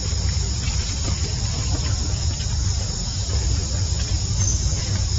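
Steady insect chorus, an even high-pitched drone, over a low constant rumble, with a few faint ticks.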